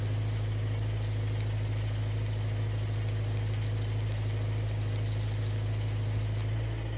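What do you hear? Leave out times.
Electric arc welding on steel: a steady electric hum from the welding machine throughout.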